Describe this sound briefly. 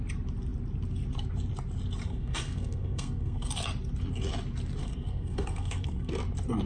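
Close-miked mukbang chewing and biting of a bacon and egg omelet, with many small irregular crunches and mouth clicks over a steady low hum.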